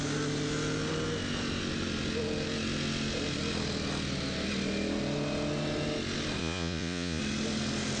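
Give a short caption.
Ducati Panigale V4's V4 engine heard from onboard, pulling up through the revs and dropping back again and again as it accelerates, upshifts and eases off for bends.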